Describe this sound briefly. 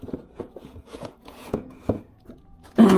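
Cardboard box and plastic packaging being handled while a network switch is taken out: irregular rustling, crinkling and light knocks.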